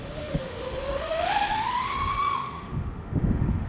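FPV freestyle quadcopter's motors and props whining, the pitch dipping and then climbing with throttle before dropping away as the throttle is cut for a dive, with wind rushing over the onboard microphone.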